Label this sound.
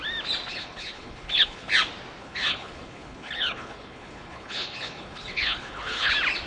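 bird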